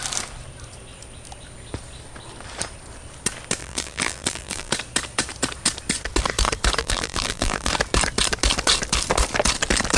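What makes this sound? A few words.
knocking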